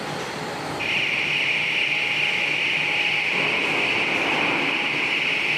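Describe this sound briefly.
Stainless-steel slaughter-line machinery running with a steady mechanical din.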